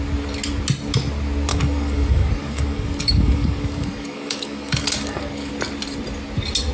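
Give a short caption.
Farrier's hammer and hand tools working nails and a steel horseshoe on a horse's hoof set on a hoof stand: scattered sharp metal taps and clinks, over a steady low hum.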